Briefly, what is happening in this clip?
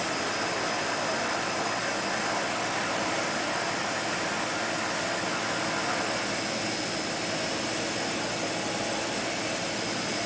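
Twin Otter floatplane's turboprop engine and propeller running steadily, heard from inside the cabin, with a thin high whine over the drone while the plane is still on the water.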